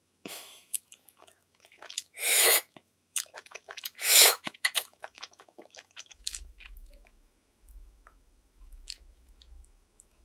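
Close-miked sucking of snail meat out of the shell, two loud slurps about two and four seconds in, then chewing with small wet clicks and smacks of the mouth.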